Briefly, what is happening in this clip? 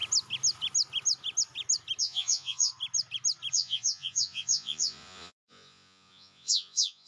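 Cinereous tit (gelatik batu) singing in repeated bursts of quick, high, sharp notes with short pauses between.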